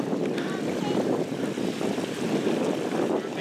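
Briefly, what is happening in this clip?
Steady wind rushing on the microphone over the wash of gentle surf along a rocky shore.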